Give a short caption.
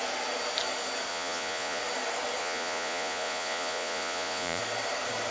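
Steady fan-like blowing noise, with a few faint ticks.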